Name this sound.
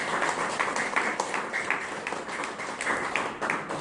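applause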